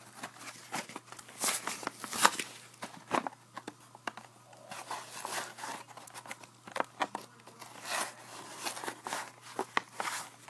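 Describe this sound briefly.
Cardboard-backed plastic blister packs of toy figures being torn and pried open.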